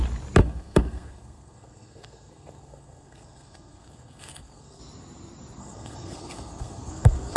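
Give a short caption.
Claw hammer driving roofing nails into an asphalt shingle, struck from under a lifted shingle tab.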